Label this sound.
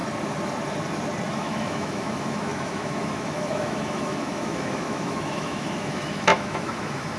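room ambience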